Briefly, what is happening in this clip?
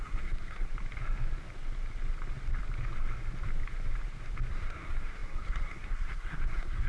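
Mountain bike rolling over loose gravel, heard from a GoPro mounted on the bike: a steady rumble and crunch of tyres on gravel, with many small clicks and rattles from the bike and some wind on the microphone.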